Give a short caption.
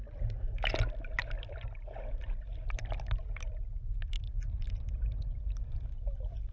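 Sea water splashing and sloshing around a handheld GoPro as it dips in and out of shallow water, with muffled gurgling while it is under the surface.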